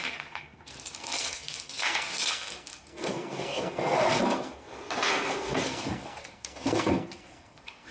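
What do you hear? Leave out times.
Plastic toy track pieces and a cardboard box being handled while unpacked: irregular rustles, scrapes and light knocks of plastic parts.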